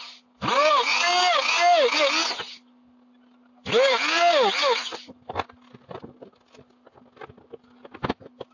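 A voice in three stretches, its pitch sliding up and down, followed by light scattered clicks and taps and one sharper knock near the end.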